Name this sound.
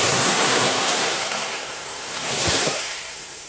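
ocean waves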